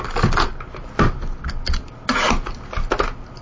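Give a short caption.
Hands handling and opening a sealed trading-card pack: the plastic wrapper crinkles and tears, with scattered sharp clicks and taps from hard plastic card cases.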